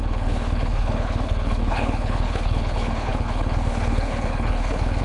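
BMW R1250 GS Adventure's boxer-twin engine running at low, steady revs with an even, rapid firing pulse as the bike rolls slowly.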